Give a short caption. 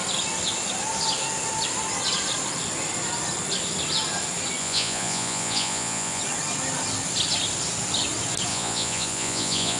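Outdoor ambience of insects and birds: a steady high-pitched insect drone under many short, scattered bird chirps, with a few sharp clicks.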